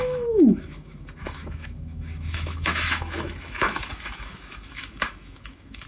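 A woman's imitated dog howl, the drawn-out "owww" of a basset hound, held on one pitch and then sliding down to end about half a second in. Then the rustle and soft snaps of picture-book pages being turned.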